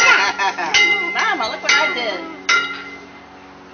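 Excited voices and laughter, with four sharp ringing clinks a little under a second apart, each leaving a brief bell-like ring.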